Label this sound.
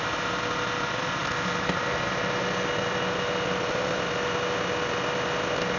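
milling machine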